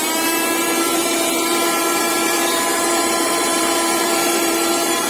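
Piranha PVC-4005 handheld car vacuum cleaner, powered from the car's cigarette lighter socket, switching on. Its small motor spins up in a quick rising whine, then runs steadily with a high whine over a rush of air.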